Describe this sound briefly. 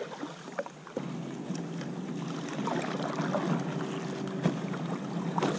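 Water lapping and dripping around a kayak, with small paddle splashes and clicks.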